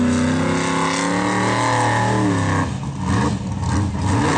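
Formula offroad buggy's roughly 1000-horsepower engine revving hard on a steep gravel hill climb, its pitch rising and falling. About three seconds in the revs drop off briefly before it revs up again.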